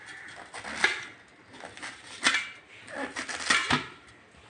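Kitchen knife cutting taro stalks into pieces on a stainless steel plate, the blade knocking sharply against the steel several times.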